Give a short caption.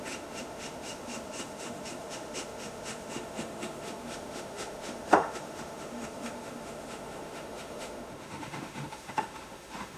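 Steel hammer setting copper rivets in a leather sheath: about nine separate blows.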